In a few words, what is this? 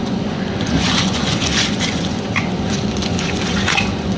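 plastic wrap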